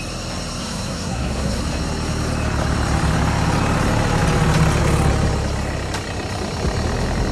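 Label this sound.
vehicle engine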